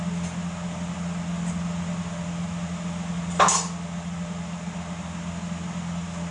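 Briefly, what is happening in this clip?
A steady low mechanical hum.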